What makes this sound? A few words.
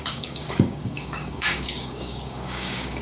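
spoon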